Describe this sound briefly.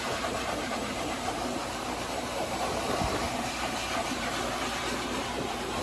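Forced-air pet dryer blowing a steady, hissing stream of air through its hose nozzle onto a wet dog's coat.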